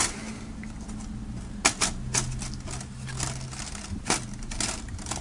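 Irregular hard-plastic clicks and knocks as the hinged stand of a smartphone screen magnifier is worked into place by hand; the part is stiff and does not go in easily.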